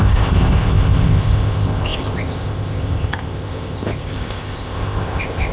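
Low rumble of wind and road noise from a car driving, heard on a car-mounted action camera, easing a little about three and a half seconds in. A few short high chirps sound over it.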